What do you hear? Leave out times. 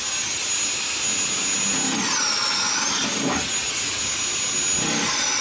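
Milwaukee Hole Hawg electrician's right-angle drill boring holes through wooden wall studs.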